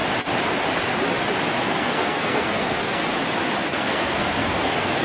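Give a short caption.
Waterfall with a steady rush of falling water.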